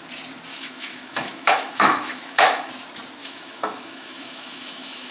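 Raw ground beef being scraped out of a glass bowl with a spatula into a hot, oiled frying pan: a series of short scrapes and knocks of the spatula against bowl and pan, with a faint sizzle from the meat. Two louder clatters come close together near the end.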